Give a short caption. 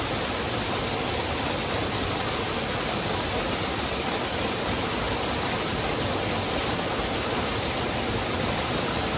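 Small waterfall pouring steadily into a rocky pool, an even rushing of water.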